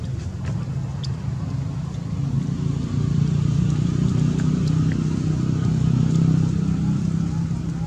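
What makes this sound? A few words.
background noise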